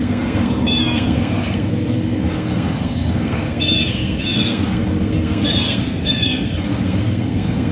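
Small songbirds calling in woodland: short, high chirps that slide downward, repeated every second or so, over a low steady rumble of outdoor background noise.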